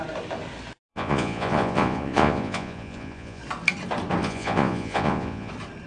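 Metal spoon stirring in a stainless steel pot, with irregular clinks and knocks against the pot's side and rim. The sound drops out briefly about half a second in.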